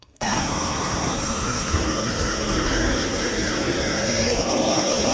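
Steady rushing hiss of a flame, a gas burner lighting sugar and potassium nitrate fuel, starting suddenly under half a second in.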